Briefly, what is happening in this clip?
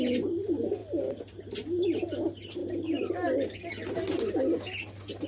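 Domestic pigeons cooing, several at once and overlapping, over a steady low hum.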